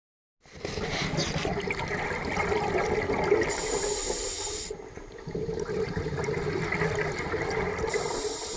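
A scuba diver breathing underwater through a regulator, heard from close by: a steady bubbling, gurgling wash of exhaled air, with two hissing surges about a second long and about four seconds apart. The sound comes in suddenly about half a second in.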